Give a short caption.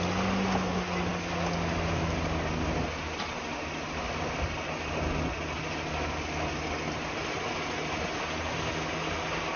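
Diesel engine of heavy earthmoving machinery running steadily.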